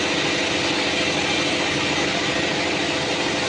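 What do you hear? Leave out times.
Band sawmill running steadily with no log in the cut.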